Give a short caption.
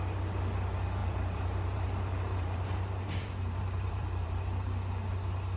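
Diesel railcar's engine idling while the train stands, a steady low hum.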